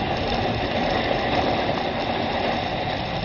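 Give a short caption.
Steady scraping hiss of skis sliding over packed snow while being towed uphill on a T-bar ski lift, with rushing noise over the microphone.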